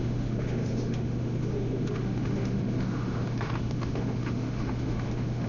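A few scattered clicks and taps from a computer keyboard and mouse over a steady low hum.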